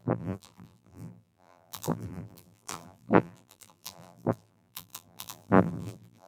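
Torque wrench working the handlebar clamp bolts: an irregular series of separate clicks and knocks as the bolts are tightened in turn toward 10 Nm.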